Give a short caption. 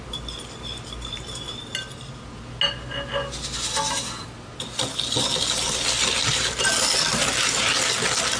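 Wire whisk beating egg yolks and granulated sugar by hand in a glass bowl: a fast, steady scraping rattle of the wires against the glass.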